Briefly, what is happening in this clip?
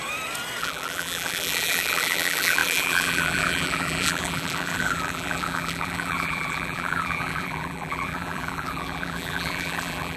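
Electric motor and gear drivetrain of a 1:10-scale RC trail truck whining as it crawls through mud, the pitch rising and falling with the throttle over a low rumble.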